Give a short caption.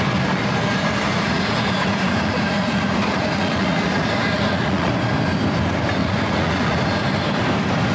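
Double-stack intermodal train's container well cars rolling past at close range: a steady, continuous rumble with the clatter of steel wheels over the rail joints.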